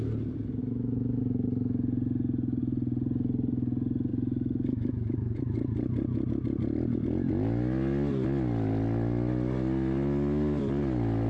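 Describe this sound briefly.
Engine of a cheap 125cc KXD motocross bike under way.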